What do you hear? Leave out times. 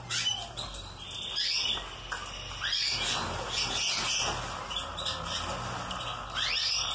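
Canaries chirping.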